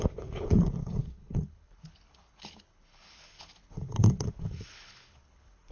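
Close rumbling and low thumps from a person moving on a wooden floor right beside the microphone. Then come faint clicks from small plastic Lego parts of a toy street sweeper being handled, with a second short burst of rumbling and clicking about three and a half seconds in.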